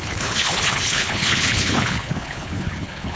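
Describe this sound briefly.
Wind buffeting the microphone over small waves lapping on a pebble shore.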